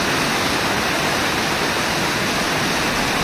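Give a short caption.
Water pouring over Brooks Falls, a low, wide river waterfall, making a steady, even rushing hiss.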